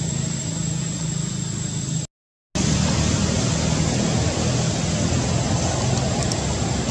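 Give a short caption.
Steady low rumble of road traffic.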